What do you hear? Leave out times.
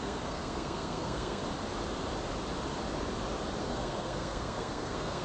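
Steady rush of river water pouring over a weir, an even roar with no breaks.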